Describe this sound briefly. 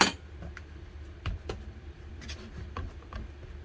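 Hand kneading pumpkin and glutinous-rice-flour dough in a plastic bowl.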